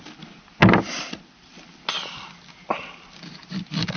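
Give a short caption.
Handling sounds of a catfish being skinned and filleted on a wooden plank table: scattered sharp knocks and taps of the fish, knife and pliers against the boards.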